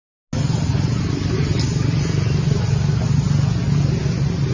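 A small engine running steadily at a constant low rumble, starting abruptly after half a second of silence.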